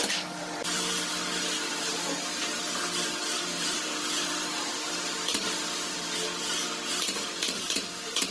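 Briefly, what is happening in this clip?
Pneumatic brad nailer firing nails into wooden trim as sharp single shots.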